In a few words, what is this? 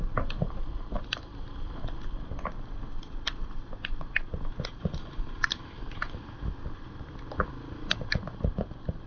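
raindrops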